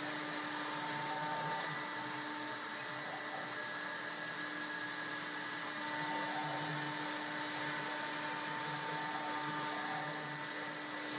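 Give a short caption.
CNC router cutting plywood: the spindle's steady whine with a loud high-pitched cutting noise from the bit.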